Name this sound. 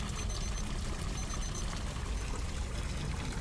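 pouring water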